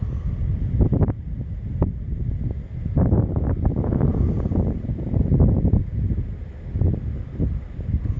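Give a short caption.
Wind buffeting a phone's microphone in uneven, gusty rushes, heavy at the low end.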